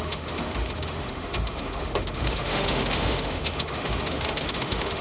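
Rain mixed with hail pelting window glass: dense, irregular ticks and taps over a steady low rumble.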